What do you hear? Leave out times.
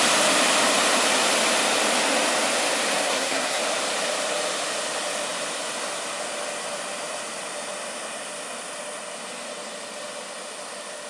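Kenworth road train's diesel engine running as the truck pushes through floodwater, with the rush and splash of the water thrown off its wheels.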